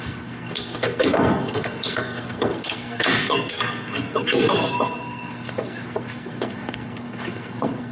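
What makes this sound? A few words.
shock absorber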